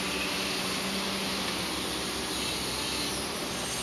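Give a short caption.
Diesel engine of a Caterpillar 315D L hydraulic excavator running steadily under load as it digs, swings and dumps into a dump truck, its pitch rising and falling a little with the work.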